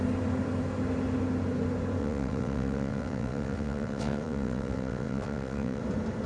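Caterpillar 320D long-reach excavator's diesel engine running steadily as the machine swings its boom and moves a bucket of soil, with a single short knock a little after three and a half seconds in.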